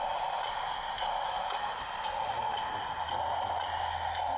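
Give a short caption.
HO-scale model train running on the layout track: a steady whirring rumble of the wheels, with irregular light clicks as it rolls over rail joints. Faint voices in the background.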